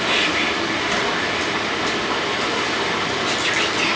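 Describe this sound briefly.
Steady rushing noise, like a fan or air blower running, with a few faint brief scuffs.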